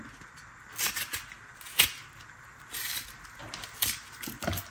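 Kitchen knife cutting a bell pepper held in the hand: a few short, sharp clicks and snaps, roughly one a second.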